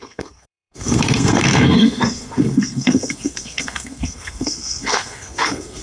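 A burst of rustling, then scattered knocks and clicks from handling, over a steady high chirping of insects.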